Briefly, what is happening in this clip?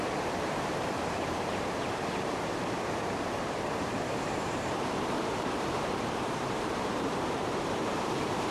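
Fast-moving floodwater of a swollen river rushing past, a steady, unbroken hiss of flowing water.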